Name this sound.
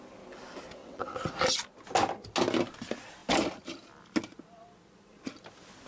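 dropped object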